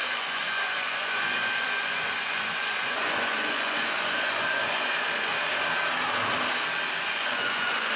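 Steady whine of an electric machine used in kitchen renovation work, running without a break and a little louder about six seconds in.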